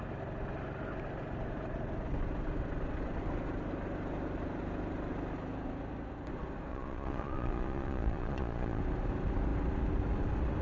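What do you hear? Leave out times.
Racing go-kart engine at high revs.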